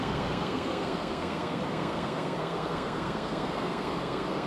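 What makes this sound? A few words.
waterfall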